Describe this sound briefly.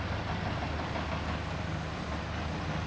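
Large hydraulic excavator's diesel engine running steadily under work, with a few faint, short high-pitched sounds now and then.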